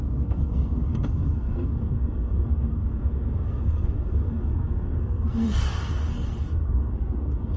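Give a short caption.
Steady low rumble of a car's engine and tyres heard from inside the cabin while driving on a snowy highway.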